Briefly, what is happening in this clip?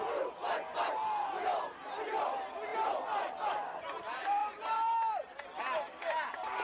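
Many male voices shouting and whooping over one another in short, rising and falling yells: a football team yelling together in a huddle.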